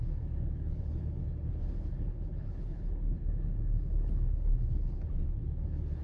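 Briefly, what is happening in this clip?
Steady low rumble of a car's engine and tyres heard from inside the cabin while driving.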